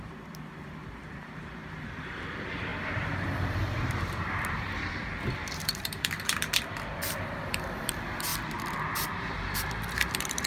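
Aerosol spray paint can being shaken, its mixing ball rattling in quick irregular clicks through the second half, over a steady background hiss.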